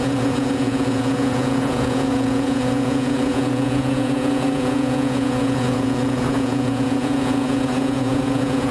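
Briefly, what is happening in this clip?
An F450 quadcopter's motors and propellers humming steadily in flight, heard close up from the GoPro on board.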